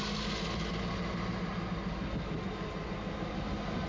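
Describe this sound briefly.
Diesel locomotives rolling past with engine rumble, their wheels clacking rapidly over rail joints and switch points.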